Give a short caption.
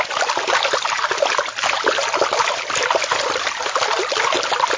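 Steady trickling, bubbling water with fine crackle throughout.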